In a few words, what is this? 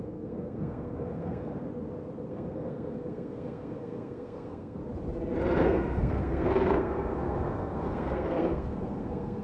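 ambient drone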